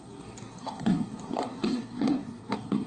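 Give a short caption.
Dry Koksol eating clay being bitten and chewed close to the microphone.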